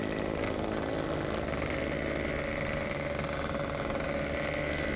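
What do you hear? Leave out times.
Yamaha RX-King's single-cylinder two-stroke engine running steadily at low speed while riding. Its pitch creeps up slowly.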